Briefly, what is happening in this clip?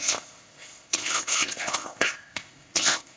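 Metal spatula scraping and stirring in a metal kadai, mixing sugar into grated carrot simmering in milk.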